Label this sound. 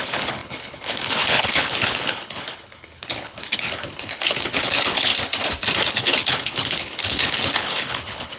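crinkling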